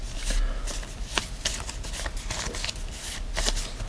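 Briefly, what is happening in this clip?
Folded paper slips being shuffled and rubbed together between the hands, a soft irregular rustling and crackling, as the lots are mixed for a draw.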